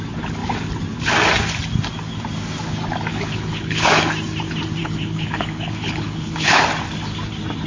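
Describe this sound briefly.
Muddy water bailed out of a shallow pool with a plastic bucket.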